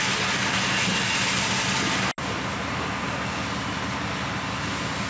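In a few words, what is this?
engine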